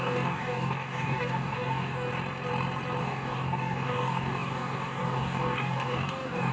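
JCB 3DX backhoe loader's four-cylinder diesel engine running steadily while powering the backhoe hydraulics, lifting a bucket of earth and tipping it into a trailer.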